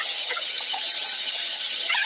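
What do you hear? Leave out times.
Corded electric drill spinning a wire brush wheel against a rusty scooter muffler, scraping off rust and dirt with a steady high-pitched hiss and wavering squeaks.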